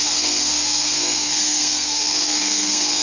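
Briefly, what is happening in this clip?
Bench grinder motor running with a steady hum while rusty steel pliers are pressed against its spinning wheel in repeated strokes, the scraping hiss dropping away briefly each time the pliers are lifted.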